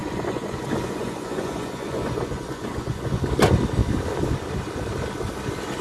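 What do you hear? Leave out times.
Outdoor unit of a Sharp AH-PR13 R22 split air conditioner running steadily, its compressor humming and condenser fan turning, under test for weak cooling.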